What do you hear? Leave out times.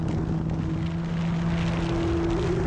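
Wind buffeting the microphone over the steady hum of a Carbon-Z Cessna 150 RC model's electric motor and propeller.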